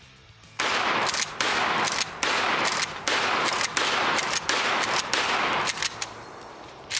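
A 12-gauge Mossberg 88 pump-action shotgun firing a series of shots in quick succession, about six, each blast starting sharply and staying loud until the next, then dying away near the end.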